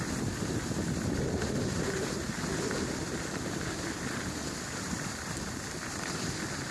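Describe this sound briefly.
Continuous rushing noise of skiing downhill: wind buffeting the phone's microphone, mixed with skis sliding and scraping over packed snow. It swells and eases through the run.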